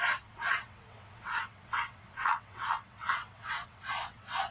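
Tailor's chalk scratching across fabric on a wooden table in a quick series of short back-and-forth strokes, about two or three a second, as pattern lines are marked out.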